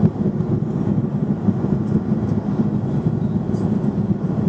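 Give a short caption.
Airliner cabin noise in flight, heard at a window seat over the wing: the steady drone of the jet engines and rushing air, strongest in the low range and unchanging throughout.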